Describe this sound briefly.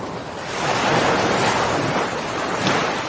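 Ocean surf: waves breaking and washing up a beach.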